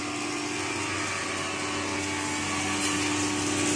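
Woodworking machinery running steadily in a timber workshop, an even motor hum with a constant low drone and a whirring noise above it.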